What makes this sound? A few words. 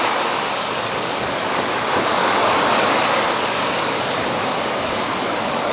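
ocean waves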